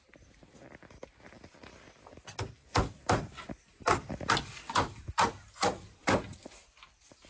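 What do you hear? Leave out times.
Hammering on wood: a few light knocks.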